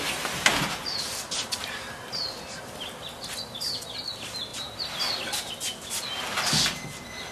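Small birds chirping over and over with short, high calls. A few sharp knocks and scuffs from the wooden camper being shoved into the pickup's bed; the loudest come just after the start and about six and a half seconds in.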